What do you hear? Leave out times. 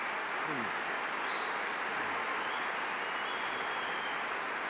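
Sustained applause from a large audience, steady throughout, with a few high whistles in it.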